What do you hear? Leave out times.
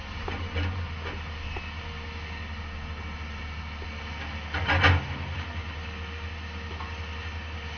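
Diesel truck engine running steadily at a low hum, heard from inside the cab, with three short louder noises spread through.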